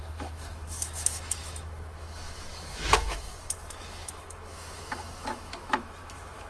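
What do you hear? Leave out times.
Scattered clicks and small knocks of metal lathe parts being handled and fitted.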